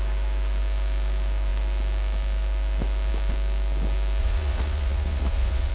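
Steady low electrical hum with a few faint ticks.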